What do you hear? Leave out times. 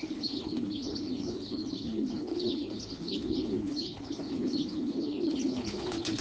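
Pigeons cooing steadily, several voices overlapping, with small birds chirping continuously at a higher pitch.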